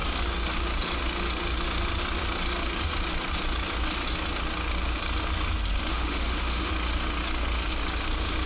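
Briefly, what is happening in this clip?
Off-road go-kart under way on a gravel track: its small engine runs steadily beneath a heavy low rumble of wind buffeting the helmet-mounted microphone.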